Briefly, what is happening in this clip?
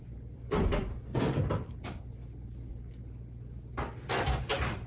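A cat sniffing close to the microphone: short, quick sniffs in four little clusters, a few sniffs in each.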